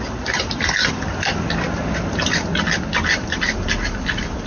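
Collared peccary (javelina) chewing carrot: irregular crisp crunching clicks, most in the first second and a half, then fainter.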